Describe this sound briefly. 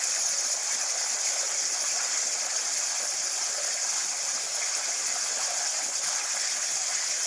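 Hypertherm plasma torch on a CNC table cutting steel plate over a water bed: a steady, high hiss of the arc and cutting air.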